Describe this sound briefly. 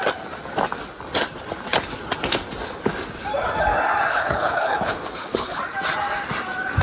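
Roosters crowing, about six long calls spread across the stretch.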